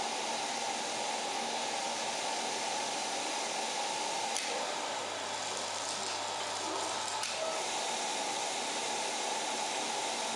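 Giersch pellet burner running at full power: a steady rushing noise from its combustion fan and flame. A couple of faint clicks and a brief low hum come through midway.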